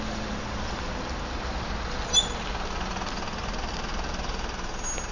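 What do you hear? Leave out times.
Road traffic.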